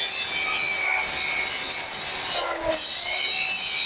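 Handheld angle grinder running steadily, its disc grinding a joint in steel tubing smooth, a harsh grinding noise over the motor's whine. The grinding breaks off briefly near the middle.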